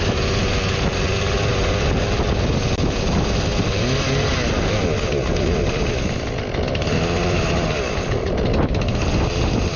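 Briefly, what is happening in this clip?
Poulan Predator two-stroke chainsaw running on freshly added fuel, its engine speed rising and falling throughout.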